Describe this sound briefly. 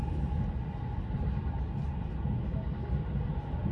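Running noise heard inside the carriage of the Haruka limited express electric train at speed.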